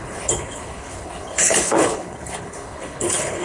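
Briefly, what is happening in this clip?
Metal spoon and fork scraping and clinking against a steel serving tray as noodles are scooped up, in short, irregular clicks and scrapes.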